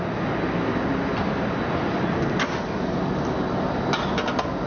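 Commercial oven door opened and a metal sheet pan slid onto the rack, giving a few sharp clanks and clicks, over a steady rushing kitchen background noise.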